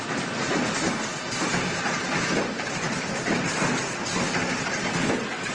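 Automatic three-pin plug insert crimping machine running: a steady, dense mechanical clatter from its pneumatic crimping stations and feed.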